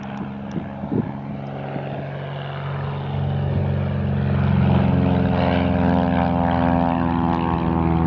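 Single-engine propeller plane flying low, its engine drone growing louder about three and a half seconds in as it passes close.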